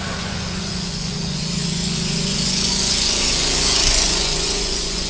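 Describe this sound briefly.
A motor vehicle's engine passing by.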